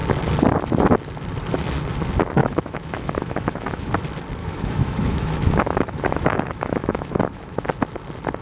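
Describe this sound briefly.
Wind buffeting the microphone of a moving rider, an uneven gusty rush with road noise underneath at about 33 km/h.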